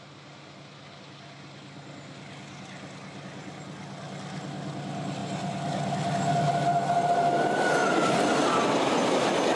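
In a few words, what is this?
freight train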